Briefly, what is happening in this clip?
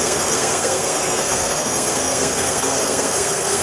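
Steady jet noise of aircraft in flight.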